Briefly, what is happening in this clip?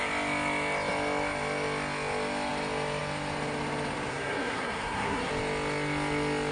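Double-sided plate edge chamfering machine (GCM R3T) running steadily, its electric motors driving the cutter heads as a steel plate feeds through under the pressure roller.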